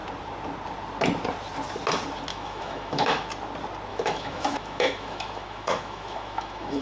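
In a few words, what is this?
distributor cap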